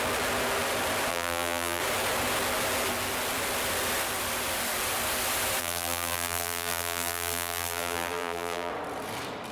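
Supercharged (blown) small-block V8 of a modified mini pulling tractor running flat out under load as it drags the sled. About eight seconds in the engine drops off sharply to low revs, with scattered popping.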